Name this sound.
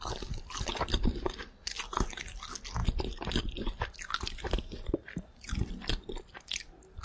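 chewing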